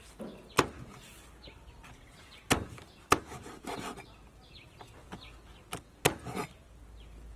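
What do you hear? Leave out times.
Meat cleaver chopping quail into pieces on a wooden cutting board: irregular sharp chops, some in quick runs of two or three, others single with short pauses between.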